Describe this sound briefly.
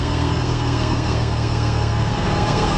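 Aprilia Tuono V4 1100 RR's 65-degree V4 engine pulling through the gears under way, its revs climbing and dropping back several times as the rider shifts, heard from the rider's seat with wind noise on the microphone.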